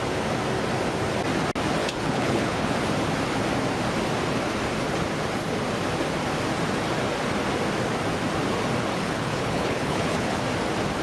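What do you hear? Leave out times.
Steady, even rushing noise of a fish processing line, with no rhythm and no change in level.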